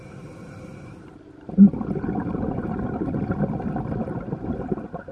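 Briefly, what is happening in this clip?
A scuba diver breathing underwater through a regulator.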